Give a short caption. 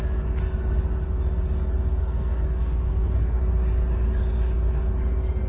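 Low, steady rumble of the gas-fuelled ferry's engines and propulsion, heard inside the wheelhouse, with a constant mid-pitched hum over it.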